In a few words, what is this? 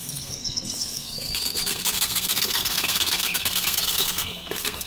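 paper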